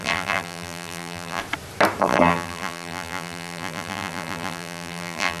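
Small metal parts of a vape mod's fire button clicking as they are worked apart with pliers and set down on a wooden table. There are a few light clicks, a cluster of sharp clicks about two seconds in, and one more click near the end.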